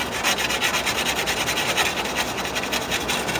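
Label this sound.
toothbrush scrubbing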